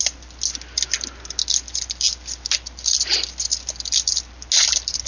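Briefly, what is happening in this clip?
A trading-card pack wrapper being torn open and the cards inside handled: a faint, irregular run of crinkles and rustles.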